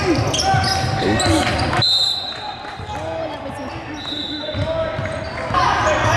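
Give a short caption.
Game sound in a basketball gym: a basketball bouncing on a hardwood court, with players' and spectators' voices calling out in the echoing hall.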